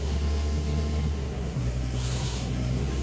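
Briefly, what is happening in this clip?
Truck-mounted borewell drilling rig running under load, its engine droning steadily while the drill works down the cased bore.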